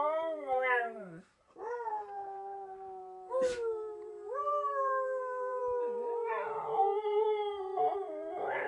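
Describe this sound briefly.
Husky-type dog howling: a series of long howls, each sliding slowly down in pitch, with short breaks between them.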